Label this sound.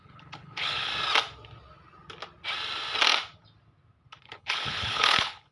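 impact wrench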